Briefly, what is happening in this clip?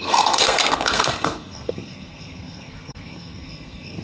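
Die-cast toy car rolling fast across a hard floor.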